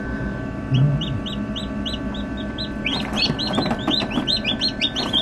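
Newly hatched chicks peeping inside an incubator: a run of short, high, evenly spaced peeps starts about half a second in, and about halfway through a second chick joins, so the peeps come faster and overlap. A steady hum from the incubator runs underneath.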